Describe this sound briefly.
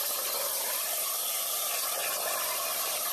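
CNC plasma cutting torch cutting steel plate: a loud, steady hiss of the arc and air.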